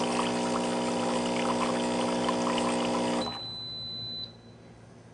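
Java Brew Collection 125 coffee machine running its rinse cycle: a steady motor hum with water pouring through the dispensing tubes into a mug. The hum and pouring stop suddenly about three and a half seconds in, followed by a single high beep lasting about a second.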